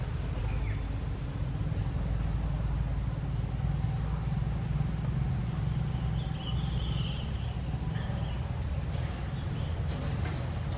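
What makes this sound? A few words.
insect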